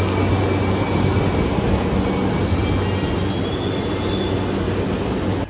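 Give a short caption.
Train running: a steady low rumble with faint high whines.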